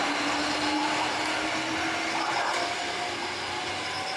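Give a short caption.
Ohmi Railway electric train pulling out of the station.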